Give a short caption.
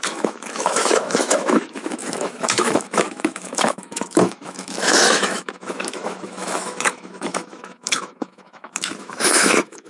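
Close-miked eating sounds: chewing and lip-smacking on chicken curry and rice eaten by hand, made up of many short, irregular wet clicks, with the odd scrape of a metal spoon in the curry pot.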